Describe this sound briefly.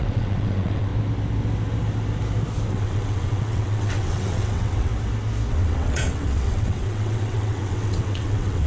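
Computer cooling fans running with a steady hum, broken by a couple of faint knocks.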